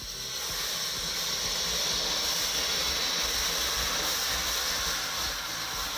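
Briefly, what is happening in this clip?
Chemical reaction flaring into a fountain of sparks and flame, with a loud steady hiss.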